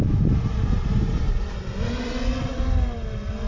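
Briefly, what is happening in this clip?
A motor humming with a pitch that wavers up and down, mixed with wind buffeting the microphone.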